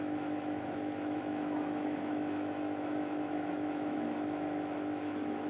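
A steady mechanical hum with one strong pitched tone, which cuts off abruptly about five and a half seconds in.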